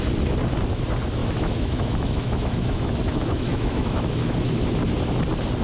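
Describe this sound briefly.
Bass boat's outboard motor running under way.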